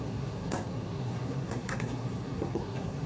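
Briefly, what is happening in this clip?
Small metallic clicks and taps of steel tweezers on the parts of a lens focusing mount as a tight-fitting piece is worked into place: a few scattered ticks.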